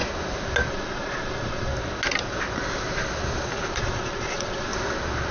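A few sharp clicks and taps from hands and tools working among the wiring and parts of a tube radio chassis, the loudest just after the start and a little past one and a half seconds in, over a steady low hum.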